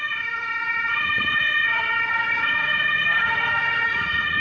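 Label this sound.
siren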